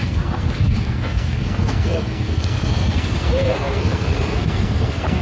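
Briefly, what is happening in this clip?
Wind buffeting the microphone as a steady, uneven low rumble outdoors by the sea.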